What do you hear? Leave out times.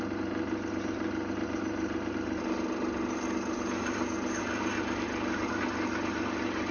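A hammer strikes a centre punch on steel box section, three pairs of sharp metallic taps.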